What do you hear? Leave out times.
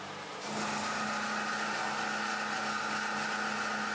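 Metal-cutting bandsaw, driven by a 2 hp motor through a worm gearbox, running with its blade fed down hydraulically into a metal workpiece.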